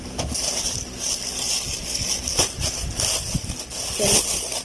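Plastic courier bag and wrapping rustling and crinkling as they are handled and pulled open, with scattered small crackles and taps.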